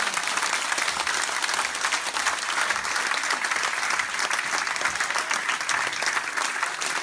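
A large crowd applauding: dense, steady clapping with some cheering mixed in.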